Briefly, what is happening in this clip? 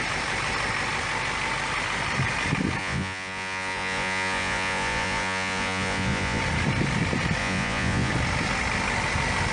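The truck's 7.3-litre V8 turbo diesel idling steadily.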